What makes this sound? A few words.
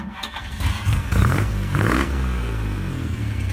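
car engine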